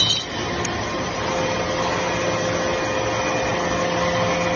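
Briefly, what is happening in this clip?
Hydraulic sawdust briquette press running with a steady machine hum.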